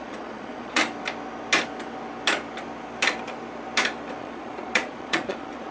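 The mechanical preset push buttons of a 1940 Philco 40-180 console radio being pressed one after another. There are about nine sharp clicks, roughly one every second or less, some followed by a lighter click. Under them is a faint steady hum, and no station comes through: the set is receiving nothing.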